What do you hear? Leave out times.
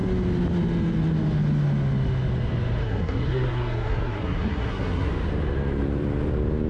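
Kawasaki Ninja ZX-10R's inline-four engine accelerating through the gears, its pitch climbing and breaking at each upshift.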